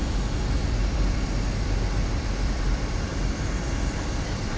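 Airliner cabin noise on final approach: the jet engines and rushing air heard from inside the cabin, a steady low rumble.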